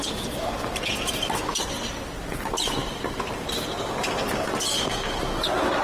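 Tennis rally on a hard court: rackets strike the ball and the ball bounces, with sharp shoe squeaks on the court surface. Near the end a crowd noise swells as the point finishes.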